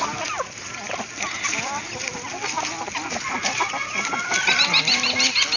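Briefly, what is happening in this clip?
A flock of hens feeding on cut grass, clucking softly among scattered pecks and rustles of the leaves.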